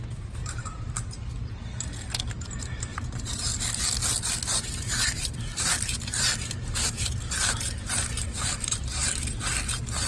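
Brush scrubbing the inside of a car battery cable's terminal clamp, rapid scraping strokes that start about three seconds in after some lighter handling. The clamp is being cleaned of corrosion left by battery acid.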